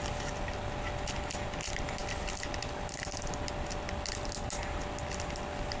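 Scattered light clicks and rustles close to the microphone, irregular in spacing, over a faint steady hum.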